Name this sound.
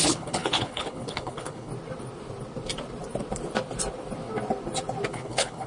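balloon pump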